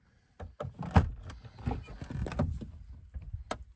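A camper van's door being unlatched and opened: a few sharp clicks and knocks, over a low rumble of storm wind.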